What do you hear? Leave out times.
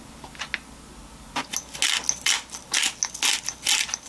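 Tableware sounds of plating food and mixing a protein shake: utensils clicking against ceramic plates and a glass in two quick runs, with a soft hiss of protein powder being poured into the glass.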